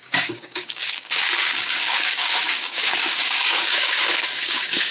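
Blue plastic bubble wrap crinkling and rustling as it is unwrapped by hand, with irregular crackles; it starts just under half a second in.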